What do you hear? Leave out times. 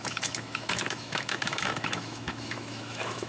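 Handling noise as a camera is repositioned.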